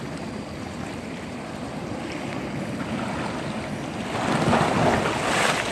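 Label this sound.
ocean waves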